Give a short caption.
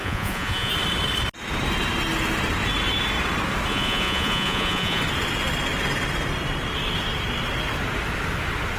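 Busy city road traffic: a steady din of passing cars, buses and motorbikes with occasional short horn toots.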